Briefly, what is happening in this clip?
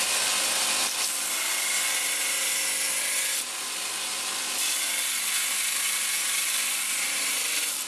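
Belt grinder running with a rusty steel knife blade pressed against its abrasive belt, grinding the rust away.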